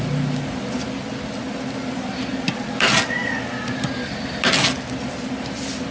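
Kitchen knife chopping Oreo cookies on a wooden cutting board: two sharp knocks of the blade hitting the board, about a second and a half apart, over a steady low hum.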